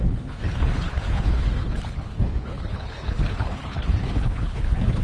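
Strong wind buffeting the microphone in a loud, gusty rumble, over choppy open bay water lapping.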